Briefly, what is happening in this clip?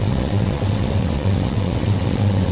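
Steady low rumble of a Trenitalia regional passenger train running along the line, heard from inside the carriage.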